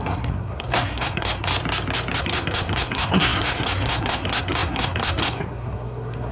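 Quick, even scratching strokes, about six a second, going on for about four and a half seconds and stopping shortly before the end.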